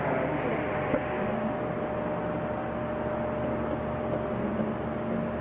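Indistinct chatter of a roomful of people over a steady hum of room machinery, with one sharp click about a second in.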